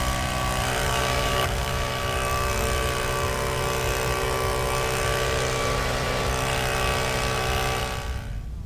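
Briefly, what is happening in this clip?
Battery-powered 60V cordless leaf blower running: the electric motor and fan give a steady whine over a rush of air.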